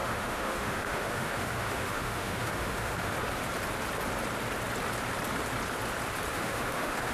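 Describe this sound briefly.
Steady rain-like hiss with scattered faint ticks like drops, as from an ambient rain recording.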